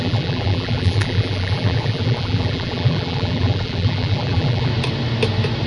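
Steady low mechanical hum with a light hiss, like a room fan running, with a few faint clicks about a second in and near the end as a small pigment jar is handled.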